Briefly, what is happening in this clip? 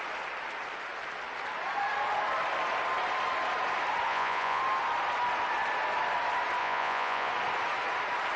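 A large audience applauding steadily.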